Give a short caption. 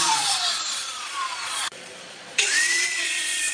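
Handheld circular saw making two 45-degree cuts through pallet wood boards, each with a steady motor whine that sags as the blade bites.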